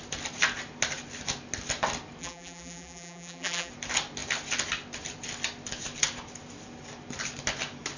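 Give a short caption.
A deck of tarot cards being shuffled by hand: a quick, irregular run of soft card flicks and slaps.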